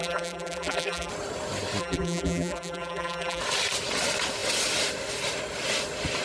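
Asian elephant feeding on grass and cut stalks: scattered crisp snaps and crunches as it chews, the sharpest about three and a half seconds in, with soft rustling of dry vegetation in the second half.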